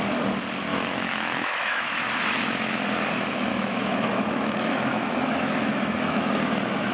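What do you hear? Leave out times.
Quarter midget race cars with small Honda engines running at racing speed on the track, a steady buzzing engine drone.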